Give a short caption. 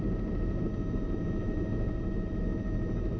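Aircraft engine running steadily.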